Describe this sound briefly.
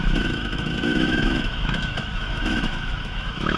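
2018 KTM 300EXC single-cylinder two-stroke dirt bike engine, heard from on board, revving up and down again and again while riding.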